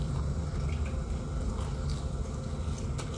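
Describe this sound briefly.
Close-up chewing and mouth sounds of a man eating fried chicken and rice with his hands, with a few sharp wet clicks from lips and fingers over a steady low hum.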